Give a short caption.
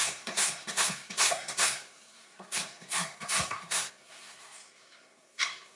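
A large carrot grated into long thin strips on a plastic Korean-carrot grater with metal cutting teeth.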